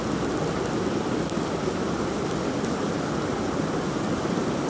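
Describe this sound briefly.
Steady rushing of flowing water, with a few faint crackles as a small fire of dry grass and twigs catches.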